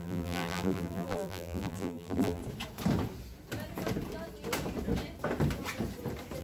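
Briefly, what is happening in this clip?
Several people talking indistinctly, with scattered footsteps and knocks on wooden stairs and deck boards.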